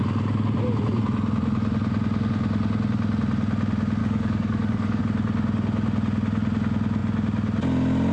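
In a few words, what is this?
motorcycle engine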